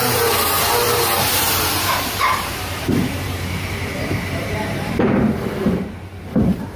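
A power drill runs for about two seconds, then wooden knocks as plywood panels are handled. The loudest knock comes about five seconds in, as the plywood top is laid onto the shelf carcass.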